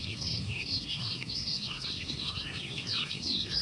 Higham Saltings, Gravesend, UK - Skylarks on Higham Saltings
Skylarks, flies, frogs, and general atmosphere on Higham Saltings, Kent, UK.
South East England, England, United Kingdom, 12 June 2021